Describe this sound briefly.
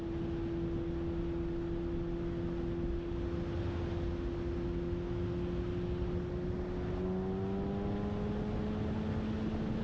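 Suzuki Hayabusa's inline-four engine running at highway speed under a steady rush of wind and road noise.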